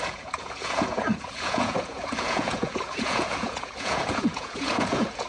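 Muddy water splashing and pouring in irregular splashes as a wooden boat is bailed with a metal bowl and aluminium pots are dipped and rinsed.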